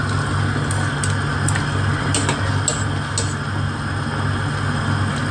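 Chopsticks clicking against a stainless steel pot while blanching greens: about seven sharp ticks between a half and three and a half seconds in, over a steady low hum and faint hiss from the pot.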